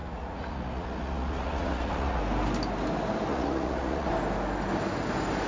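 An engine running steadily nearby, with an even low pulsing under a steady noise; a few light clicks come a little before the middle.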